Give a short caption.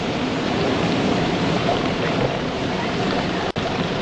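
Steady street noise heard from a moving bicycle.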